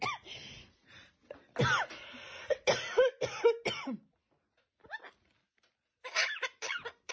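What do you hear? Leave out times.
Voices making short cough-like bursts.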